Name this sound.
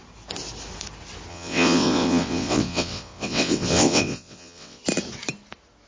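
clinking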